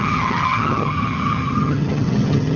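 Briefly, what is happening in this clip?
Saab 9-2X driven hard through autocross cones.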